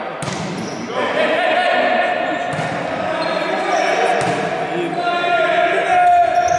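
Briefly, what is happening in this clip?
Loud, sustained shouting and chanting voices echoing in a large sports hall, with sharp smacks of a volleyball being hit.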